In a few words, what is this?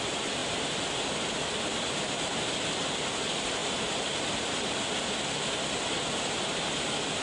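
rain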